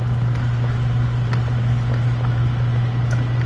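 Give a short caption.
A steady low hum under faint, scattered wet clicks and smacks: a mother cat licking her newborn kitten and chewing at the placenta.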